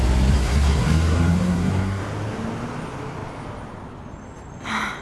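A car pulling away: its engine note rises a little as it accelerates, then fades steadily into the distance over about four seconds. A short breathy sound, like a sigh, comes about four and a half seconds in.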